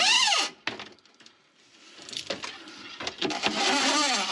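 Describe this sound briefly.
Electric drum drain-cleaning machine running, its spinning cable rattling and scraping inside a blocked sink drain pipe in rapid uneven pulses.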